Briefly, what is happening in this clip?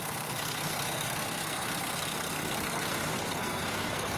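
Mack EM7 12.0 L inline-six turbo diesel engine of a 1999 Mack DM690S truck idling steadily.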